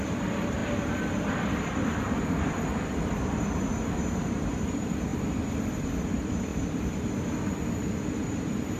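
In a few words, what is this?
jet airliner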